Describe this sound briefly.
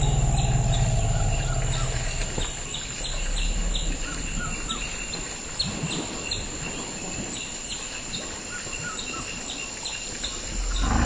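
Tropical forest ambience: insects ticking and chirring steadily, with occasional bird calls.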